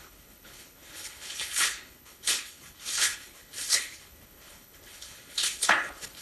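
Fresh curly kale leaves being torn off their tough stems and ripped into pieces by hand: a series of short, crisp rips and rustles, about six of them.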